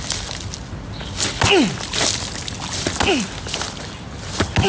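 Three sharp impacts about a second and a half apart: a bare-legged Muay Thai kick striking a coconut strapped to a palm trunk. Each impact is followed by a short falling-pitch sound.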